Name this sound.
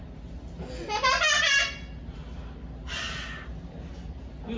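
vocal cry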